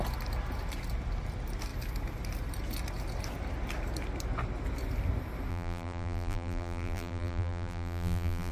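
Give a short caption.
Road traffic going by on a city street.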